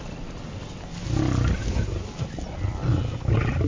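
Lions growling: a string of low, rough growls starting about a second in, over a quiet outdoor background.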